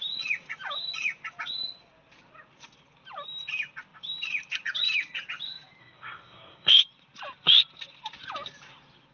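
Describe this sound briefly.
Female francolins (teetar) calling.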